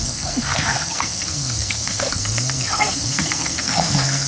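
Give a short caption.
Pool water splashing and sloshing as Weimaraner puppies paddle and clamber about in a shallow above-ground pool.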